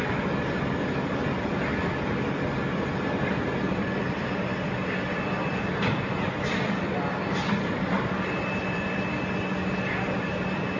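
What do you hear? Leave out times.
Steady hum of a flat UV curing machine running on a factory floor, its conveyor and lamp fans going.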